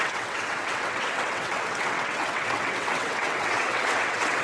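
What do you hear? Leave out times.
Congregation applauding steadily.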